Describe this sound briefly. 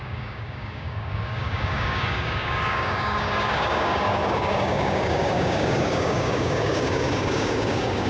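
Airbus A330neo's two Rolls-Royce Trent 7000 turbofans at takeoff thrust as the airliner rolls, lifts off and climbs past. The sound swells to a loud peak.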